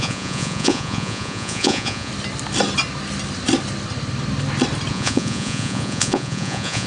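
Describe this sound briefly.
Heavy knife chopping red chilies on a thick wooden chopping block.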